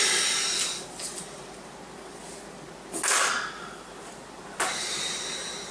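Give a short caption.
A person at a table, audible in a small quiet room.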